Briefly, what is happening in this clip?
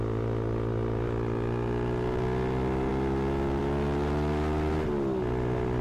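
Suzuki Satria FU motorcycle's 150 cc single-cylinder four-stroke engine pulling hard under throttle, its pitch climbing in each gear and dropping sharply at each of several upshifts.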